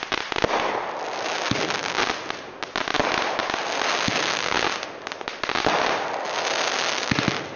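Shogun Epic Battle 500-gram fireworks cake firing: a rapid series of sharp shots and bursts over dense crackling from its crackling mines and stars, fading near the end.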